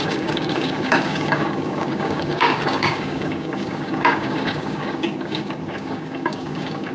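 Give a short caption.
Wooden spatula stirring a stainless steel pot of simmering doenjang-braised anchovies and shishito peppers, over a steady low sizzle. Scattered knocks of the spatula against the pot.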